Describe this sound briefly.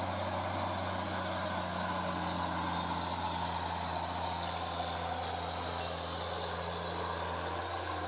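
Diesel engine of a loaded Mitsubishi Fuso dump truck pulling steadily up a long steep climb, a steady low drone that grows louder as the truck draws near.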